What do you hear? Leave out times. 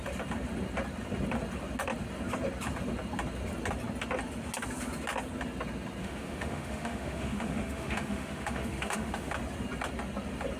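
A vehicle's engine running steadily under load, heard from inside the cab as it crawls up a steep, rough dirt track. Frequent short clicks and knocks, typical of the body rattling over the bumpy ground, sound throughout.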